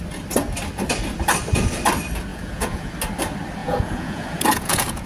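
Hand tin snips cutting sheet-metal flashing: a series of irregular sharp snips, about two a second, with a quicker run of cuts near the end.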